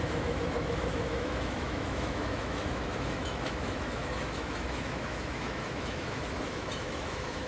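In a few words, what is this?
freight train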